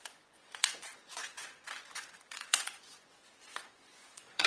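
Scissors snipping through folded sheets of coloured paper in a run of short, crisp cuts, about two or three a second, with a louder clatter near the end.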